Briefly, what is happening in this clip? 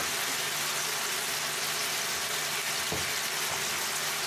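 Sliced mushrooms and onion frying in oil in a pan, a steady sizzle, with three sharp knocks of a knife chopping peppers on a wooden cutting board.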